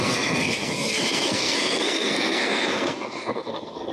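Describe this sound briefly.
Arrma Kraton V5 6S RC monster truck driven at speed over gravel: the whine of its brushless electric motor rises and falls in pitch with the throttle over the hiss of tyres on gravel.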